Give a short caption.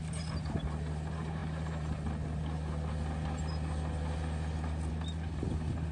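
Heavy diesel earthmoving machinery running steadily, with a repeated squeal that rises and falls in pitch.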